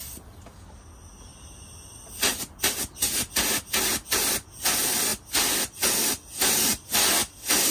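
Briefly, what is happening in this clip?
High-pressure nitrogen from a tank regulator and hose, fired in short blasts to blow fine dust out of a Lochinvar Noble boiler's burner.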